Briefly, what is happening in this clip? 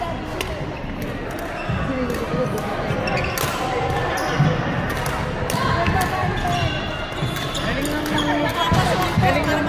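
Badminton doubles rally: sharp strikes of rackets on the shuttlecock and footsteps thudding on the wooden court floor, in a large hall. Voices talk in the background throughout, and a few heavier thuds stand out along the way.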